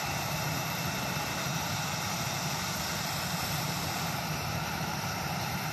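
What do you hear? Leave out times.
Philippine Airlines Airbus A320's jet engines running steadily at low power as the airliner taxis slowly: an even rumble with a steady high whine over it.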